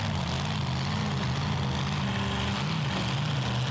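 Mega truck engine running at low speed with the throttle blipped, its pitch swelling and dropping back repeatedly.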